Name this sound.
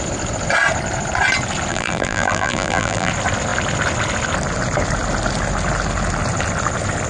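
boiling curry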